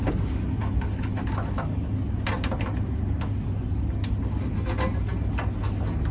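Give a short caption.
Scattered small metallic clicks and taps of fingers and a thin tool working in the pedal cluster mount of a VW Beetle floor-pan tunnel, fishing for a dropped return spring, over a steady low rumble.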